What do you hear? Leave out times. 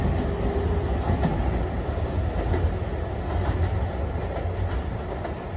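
Abukuma Express series 8100 thyristor phase-controlled electric train running away from the platform, its low rumble, steady hum and wheel clatter fading steadily as it recedes.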